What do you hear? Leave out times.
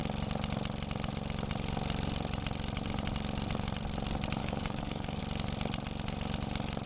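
1946 Maytag Model 72 twin-cylinder two-stroke engine running steadily at idle, with a rapid, even firing beat. The owner says this engine is crying out for new bushings and rings.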